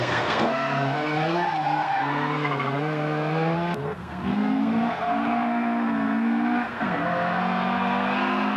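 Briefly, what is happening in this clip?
Mk1 Ford Escort rally car's 1600cc stage 3 four-cylinder engine at full chatter, revving hard through gear changes so the pitch climbs and drops again and again, with the tyres scrabbling on loose gravel.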